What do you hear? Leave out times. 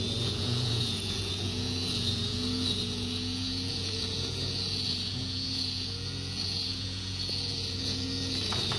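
Homemade grass trimmer made from a metal-cutting grinder with lengths of clutch and brake cable as the cutting line, running steadily through tall grass. Its motor whine wavers up and down in pitch as the cable strands bite into the grass.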